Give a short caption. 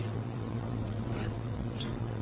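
Steady low hum of a large aquarium's pump and filter.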